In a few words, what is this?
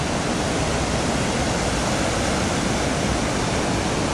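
rapids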